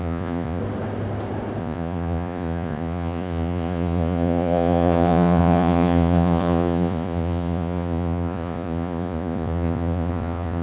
Balcony, Room, Holiday Inn Imperiale, Via Paolo e Francesca, Rimini RN, Italy - Morning sounds of Via Pabolo e Francesca
Helicopter buzzing the beach, lots of mopeds and people sounds.